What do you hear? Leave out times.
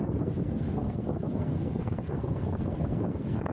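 Wind buffeting the microphone steadily, over the noise of rough sea surf breaking on the beach.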